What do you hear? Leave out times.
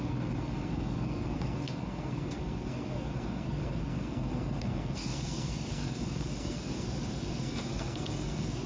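Steady outdoor background noise.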